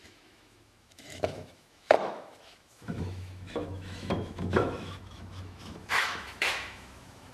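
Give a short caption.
New wooden wagon brake blocks being handled and fitted: irregular wooden knocks as they are set down and tapped, with short scraping rubs in between.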